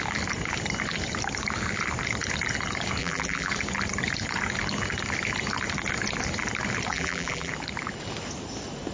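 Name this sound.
stream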